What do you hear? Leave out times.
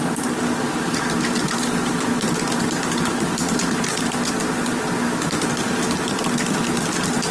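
Typing on a computer keyboard: quiet, quick, irregular key clicks over a faint steady hum.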